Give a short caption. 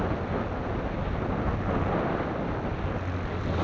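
Strong wind buffeting the camera microphone: a loud, steady rush of wind noise.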